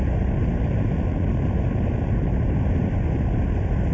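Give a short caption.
Car driving on a mountain road: a steady low rumble of engine and tyre noise that holds even throughout.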